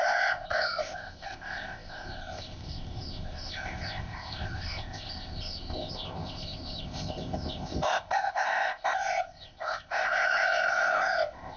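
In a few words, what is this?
rooster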